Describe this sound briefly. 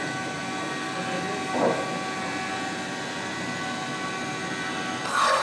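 Steady drone of woodworking machinery and dust extraction running.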